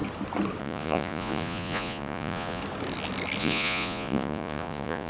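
Fishing reel's ratchet clicking in two rapid buzzing bursts of about a second each.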